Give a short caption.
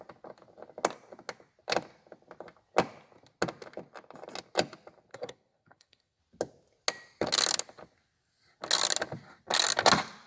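Plastic interior trim panels and clips of a BMW E39's rear cabin being handled and pried: a string of knocks and clicks with bursts of scraping and rustling.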